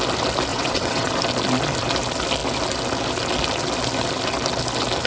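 Pork igado stewing in soy sauce, vinegar and water, boiling steadily in the pan, with a constant bubbling and crackle.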